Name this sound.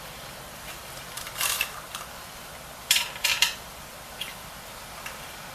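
hand tools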